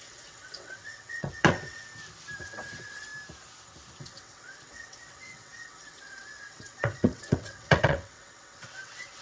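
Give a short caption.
Dishes and utensils clattering and clanking at a kitchen sink during washing-up, over a steady wash of running tap water.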